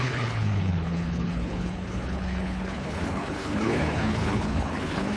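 Engine of a GAZ-66 military box-body truck running as it drives slowly through snow, its pitch shifting up and down, with other off-road vehicle engines idling.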